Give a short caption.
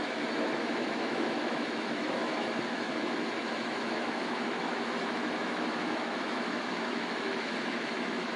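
Steady city street noise, a hiss and hum of traffic.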